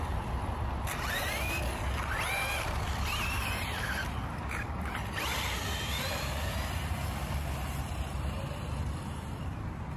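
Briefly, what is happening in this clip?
Wiaorchi 1/16-scale brushless RC car driving on pavement, its motor and gears whining up and down in pitch through several short bursts of throttle, over a steady low rumble.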